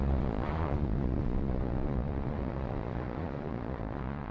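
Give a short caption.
In-flight wind rushing over the onboard camera's microphone on an electric E-flite Air Tractor RC plane, a steady loud rush heavy in the low end with no clear motor tone.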